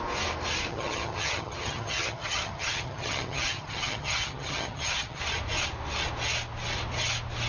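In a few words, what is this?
wood rasp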